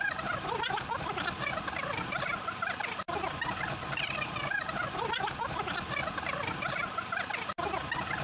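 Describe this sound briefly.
Anycubic Kobra 2 Pro 3D printer printing: its stepper motors whine and chirp in quickly shifting pitches as the print head and bed move.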